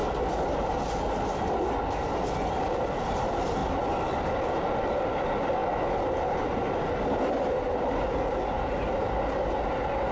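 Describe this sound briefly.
Electric commuter train running along the track: a steady rumble of wheels on rail under a steady whine.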